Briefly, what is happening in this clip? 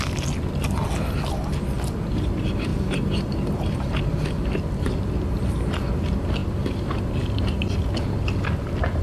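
Close-miked chewing and biting of Domino's Mega Cheese pizza crust.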